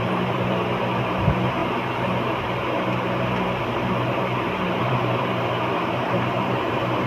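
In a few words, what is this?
background noise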